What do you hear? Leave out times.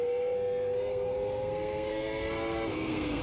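2015 Yamaha R1's crossplane inline-four engine at racing speed, heard from on the bike.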